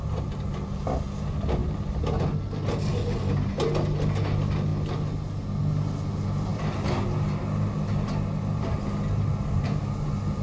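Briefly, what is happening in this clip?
Excavator diesel engine running under load while an Xcentric Ripper XR30 vibratory ripper attachment works into a rock face.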